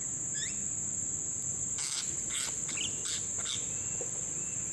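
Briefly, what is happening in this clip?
Short rising chirps of mynas scattered throughout, over a steady high-pitched insect drone.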